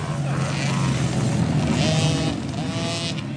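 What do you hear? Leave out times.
Small dirt bike engines, among them Honda CRF110 single-cylinder four-strokes, revving as the bikes ride round a motocross track, the pitch climbing and dropping over and over as the riders open and close the throttle.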